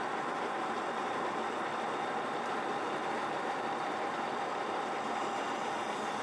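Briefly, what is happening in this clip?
Metal lathe running steadily while a tangential tool holder takes a 1 mm cut, peeling a continuous chip off the turning metal workpiece.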